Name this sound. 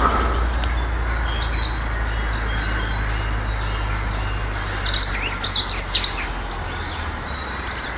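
songbird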